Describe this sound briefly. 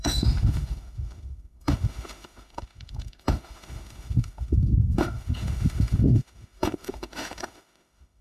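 A pickaxe striking rocky, dry ground and woody roots.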